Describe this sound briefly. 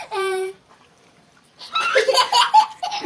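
Children laughing in repeated bursts, a toddler's high laughter among them.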